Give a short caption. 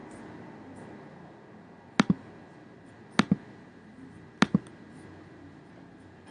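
Computer mouse clicking: about a dozen sharp clicks at irregular intervals.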